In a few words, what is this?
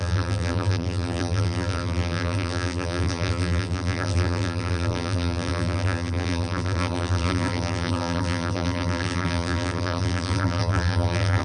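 simmering curry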